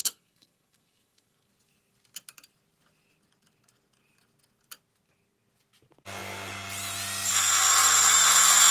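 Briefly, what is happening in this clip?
A few light scrapes and knocks of parts being handled.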